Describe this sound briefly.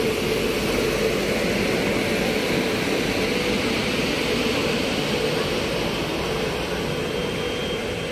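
ICF passenger coaches of an Indian express train rolling on the rails, heard from an open coach window as the train pulls out: a steady rumble of wheels on rail.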